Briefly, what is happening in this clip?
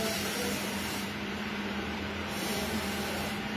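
Breath blown hard through a plastic drinking straw onto wet paint, hissing in two long blows.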